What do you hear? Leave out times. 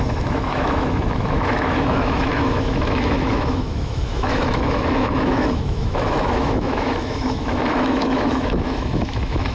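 Mountain bike ridden down a dirt jump trail: continuous rolling noise of the tyres on dirt with a steady whirr and rattle from the bike, dipping briefly a few times.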